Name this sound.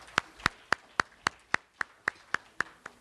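clapping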